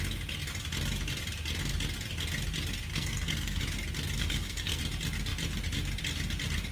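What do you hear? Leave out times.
454 big-block Chevy V8 idling steadily through a Full Boar FB2540 chambered muffler, a Flowmaster 40-style design, with a deep, loud exhaust note.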